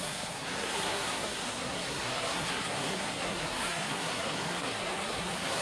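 Steady rushing of churned pool water, with the splashing of a Great Dane paddling in a life jacket.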